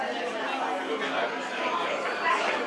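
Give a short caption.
Indistinct chatter of several people talking in a room.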